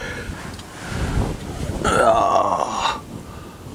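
A man's wordless vocal sound, a drawn-out groan of about a second that starts halfway through, over low rustling.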